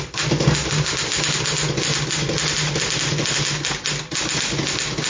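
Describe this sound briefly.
1929 Royal 10 manual typewriter being typed on fast: rapid, dense clacking of the typebars striking the platen.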